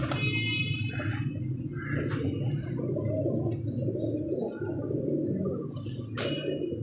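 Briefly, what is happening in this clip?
Domestic pigeons cooing continuously.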